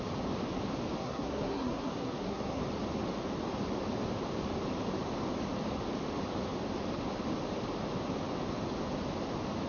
Lindrick with Studley Royal and Fountains, UK - The Cascade ...
The Cascade ... Studley Royal Water Gardens ... lavalier mics clipped to sandwich box ... warm sunny afternoon ... distant Canada geese ...
Ripon, UK, 15 September